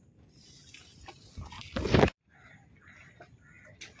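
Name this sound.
water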